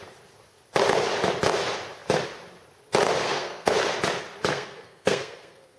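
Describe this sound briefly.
Aerial fireworks bursting in quick succession.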